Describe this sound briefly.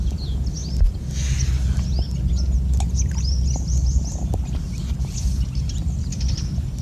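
Birds chirping, with many short, high, falling chirps repeating throughout, over a low steady rumble.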